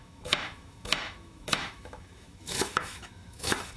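Kitchen knife chopping red bell pepper on a plastic cutting board: five sharp cuts, the blade striking the board roughly every half second to a second.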